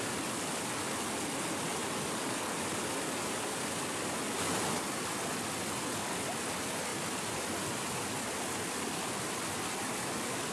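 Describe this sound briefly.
Steady, loud rush of flowing water.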